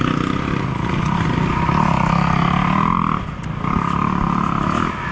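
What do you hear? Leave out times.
Dirt bike engines revving up and down again and again, with scraping and clatter as sticky clay is dug by hand out of a mud-packed front wheel and fork.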